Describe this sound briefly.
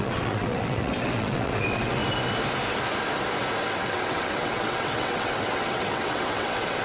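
Steady industrial din of a glassworks shop floor, furnace and machinery noise.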